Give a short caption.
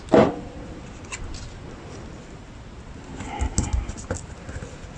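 Paper crafting handling sounds: scratchy rustling as liquid glue is spread on a die-cut paper label.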